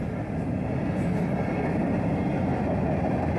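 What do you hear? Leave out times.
Freight train of tank cars, covered hoppers and boxcars rolling past, its steel wheels running steadily on the rails, with an occasional faint click.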